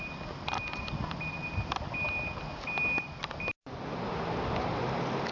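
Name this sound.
beep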